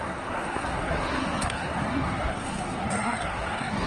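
Steady even hiss of outdoor background noise, with one faint click under two seconds in.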